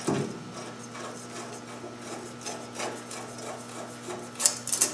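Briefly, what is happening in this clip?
Steady electrical hum.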